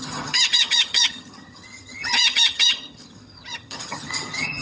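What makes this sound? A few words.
parakeet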